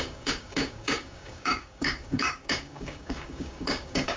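About a dozen sharp, irregular wet clicks and smacks as homemade glue slime is stirred in bowls and pulled up in strands on spoons.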